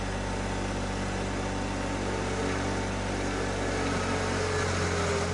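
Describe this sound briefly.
John Deere 1025R compact tractor's three-cylinder diesel engine running steadily while the front-end loader bucket pushes into a dirt pile.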